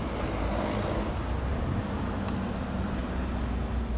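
Twin turboprop engines of a Bombardier CL-215T/415 water bomber droning steadily as the plane flies past low overhead.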